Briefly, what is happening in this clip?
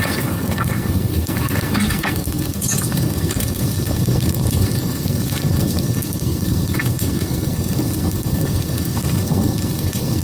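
Rapid clicking and crackling with light metallic clinks as a wire rotisserie grill basket on its spit is handled and opened to lift out the grilled fish.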